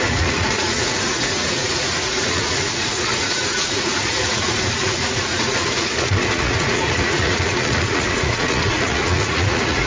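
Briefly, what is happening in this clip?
Steady sizzling from a stainless steel frying pan as chopped garlic fries in hot oil and cooked rice is tipped in.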